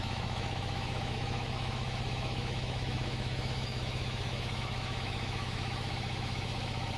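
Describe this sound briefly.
Bandsaw mill running steadily: its drive and spinning band blade make a constant low drone that does not change.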